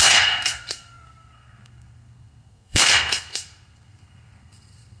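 Two shots from a Henry H003T pump-action .22 Long Rifle rifle, a little under three seconds apart. Each is a sharp crack followed within a second by two quieter clacks.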